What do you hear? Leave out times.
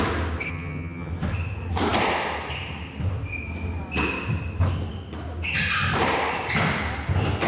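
Squash rally: the ball is struck by rackets and smacks off the court walls again and again, with short high squeaks of court shoes on the wooden floor between the hits.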